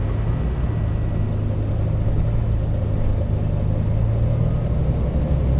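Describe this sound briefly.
Bus engine and road noise heard from inside the passenger cabin while moving: a steady low drone with a faint steady whine above it.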